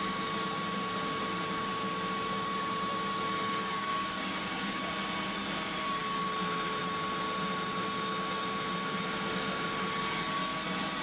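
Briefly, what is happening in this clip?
Mi-2 helicopter's GTD-350 turboshaft engine running steadily after start, heard from the cockpit.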